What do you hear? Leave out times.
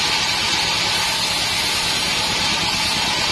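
Assembled bandsaw mill running and sawing salam wood boards, a steady unbroken machine drone with a few constant tones in it.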